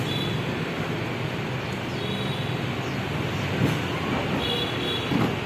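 Aftermarket power tailgate on an MG ZS closing under remote control: short high beeps repeat about every two seconds while it moves, and brief knocks sound in the second half as it shuts.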